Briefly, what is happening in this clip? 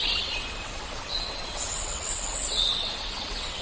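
Small birds chirping and calling in short, repeated high notes, in several clusters, over a steady hiss.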